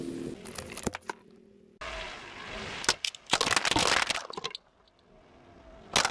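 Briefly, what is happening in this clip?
A car tyre crushes plastic jugs filled with coloured liquid.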